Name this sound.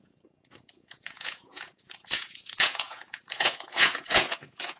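card pack wrapper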